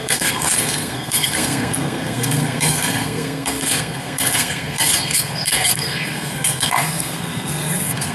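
A kitchen utensil clinking and tapping against a metal cake tin as thick cake batter is poured in and spread: irregular light clicks, a few every second or so.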